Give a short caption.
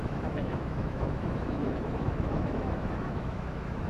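Steady riding noise from a moving motorcycle.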